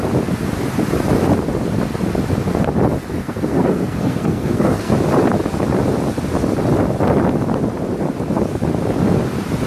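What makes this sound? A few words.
wind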